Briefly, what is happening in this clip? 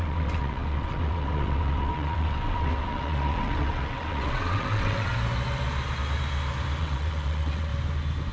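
Class 142 Pacer diesel railbus under power as it pulls away and runs past.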